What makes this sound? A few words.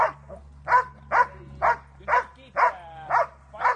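dog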